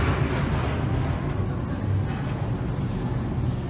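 Steady shop background noise: a low hum under an even hiss, with no distinct events.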